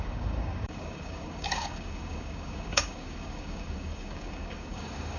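Pipis (clams) being dropped into a pan of simmering paella: a short wet splash a little under one and a half seconds in, then a single sharp shell click about two and a half seconds in. A steady low rumble of city traffic runs underneath.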